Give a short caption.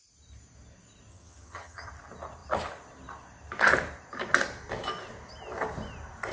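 Hands working slime ingredients in a bowl.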